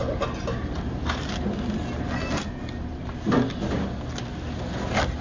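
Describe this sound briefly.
Cheese pizza being sliced in its cardboard box with a rolling pizza cutter: a run of short, irregular crunching and crackling strokes as the wheel cuts through the crust, over a steady restaurant background hum.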